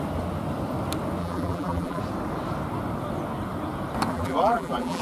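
Steady rumble of an electric suburban train running along the track. A person laughs briefly near the end.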